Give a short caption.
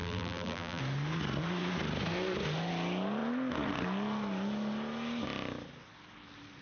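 Several modified BMW engines and exhausts in turn, revving up and down hard.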